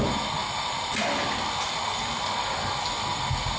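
Two short knocks about a second apart, with a smaller one near the end, as raw pork belly is handled on a metal tray and placed into an enamel pot of brine, over a steady faint hiss.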